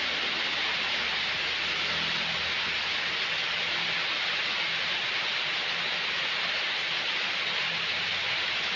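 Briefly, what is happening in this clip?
Heavy rain pouring onto flooded ground, a dense, steady hiss.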